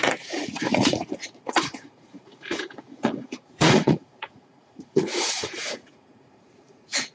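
Cardboard collectible boxes being handled and set down on a table: sliding and scraping with scattered knocks, the loudest a sharp knock about three and a half seconds in.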